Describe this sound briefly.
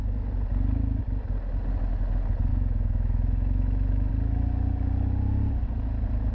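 Heavy adventure motorcycle being ridden, its engine running under a deep, steady rumble of wind on the helmet-mounted microphone, with the engine note rising and falling a few times.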